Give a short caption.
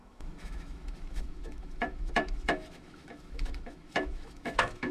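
Oil filter housing being unscrewed by a gloved hand under the car.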